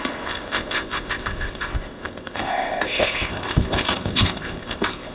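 Irregular small clicks and taps, a few each second, over a faint hiss.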